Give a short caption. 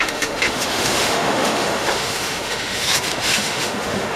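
Nylon wind-scoop fabric rustling and crinkling as it is folded and rolled up, with sharp clicks and taps from its aluminium and plastic poles, over a steady rushing noise.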